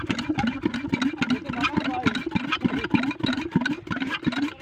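Small Chinese single-cylinder diesel engine running a well water pump, a steady rhythmic chugging with a sharp knock on each beat, which cuts off abruptly at the very end.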